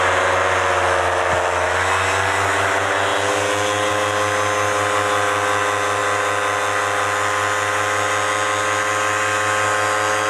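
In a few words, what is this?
paramotor engine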